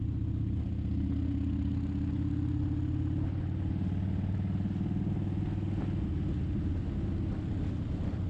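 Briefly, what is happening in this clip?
A vehicle's engine running steadily from on board, with a heavy low rumble, its pitch rising and falling a little with speed.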